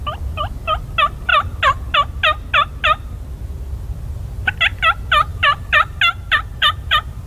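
Two runs of turkey yelps, each of nine or ten evenly spaced notes at about three or four a second, with a pause of about a second and a half between the runs.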